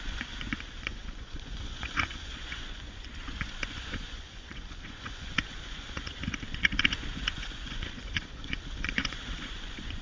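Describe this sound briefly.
Skis sliding and scraping over packed snow, with wind buffeting the microphone.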